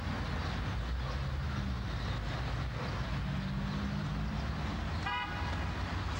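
Steady low rumble of road traffic, with a short car horn toot about five seconds in.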